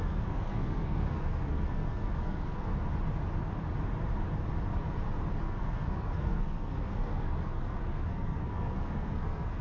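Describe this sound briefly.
Road and tyre noise inside the cabin of a 2023 Volkswagen ID. Buzz Cargo electric van cruising at about 70 to 85 km/h: a steady low rumble with no engine note.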